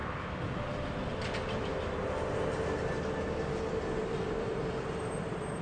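Vertical lift bridge's span machinery running, a steady rumble of steel machinery with a humming whine that swells in the middle and fades near the end. A short metallic rattle about one and a half seconds in.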